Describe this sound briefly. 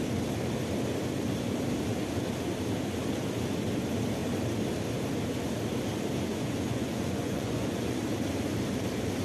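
Steady rush of water spilling over a small fall into a river pool, an even, unbroken roar.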